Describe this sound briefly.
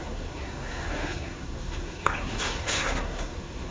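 Felt-tip marker drawn across paper in a series of faint short strokes.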